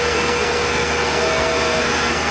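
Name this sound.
truck engine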